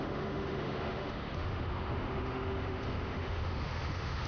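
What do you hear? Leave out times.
Engine of a moving road vehicle running through city traffic, its pitch shifting as the speed changes.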